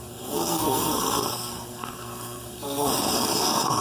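A man's heavy, congested breathing through a nose blocked by a severe head cold: two long, snore-like breaths, each about a second, the second a little louder.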